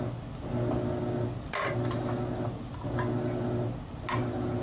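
Two sharp clicks of small hand tools being picked up and handled on a workbench, one a little under two seconds in and another just past four seconds, over a steady low hum.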